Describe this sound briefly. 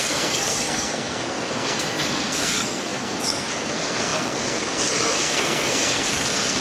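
Double-stack intermodal container train rolling past at close range: steel wheels clattering steadily over the rails, with a high-pitched wheel squeal that comes and goes.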